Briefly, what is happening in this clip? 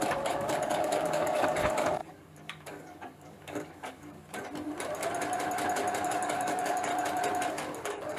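Electric sewing machine stitching fabric in runs of rapid, even needle strokes, its motor tone shifting up and down with the sewing speed.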